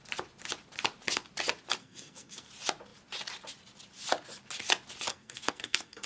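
A deck of tarot cards shuffled by hand, the cards slapping and sliding against each other in quick, irregular clicks, several a second.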